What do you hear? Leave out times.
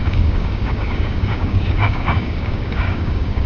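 Low, steady rumble of wind on a head-mounted camera's microphone, with faint, irregular scuffs and clicks as a climber's hands, shoes and gear move against the rock.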